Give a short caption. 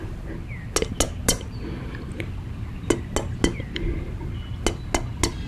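Close-miked ASMR mouth sounds: crisp, wet tongue and lip clicks, scattered irregularly and often coming two or three in quick succession, with a few short breathy puffs between them.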